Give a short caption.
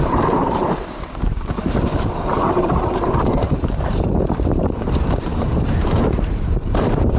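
Mountain bike descending a dry, dusty dirt trail at speed: wind buffeting the microphone, tyres on dirt and the bike rattling and knocking over bumps.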